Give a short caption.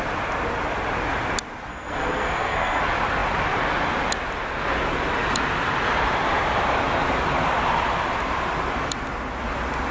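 Amtrak AEM-7AC electric locomotive and its train approaching, a steady rumble that grows slightly louder as it nears, with a few short sharp clicks.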